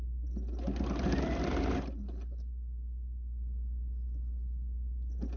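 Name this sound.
sewing machine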